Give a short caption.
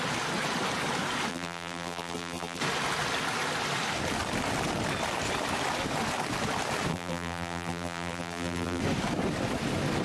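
Water rushing and frothing in a wastewater flotation tank, a steady hiss of churning water.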